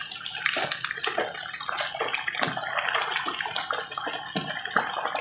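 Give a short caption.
Batter-coated kepok banana pieces deep-frying in hot oil in a wok: a faint, steady sizzle full of fine crackling, with a few sharper knocks as a spatula turns the pieces.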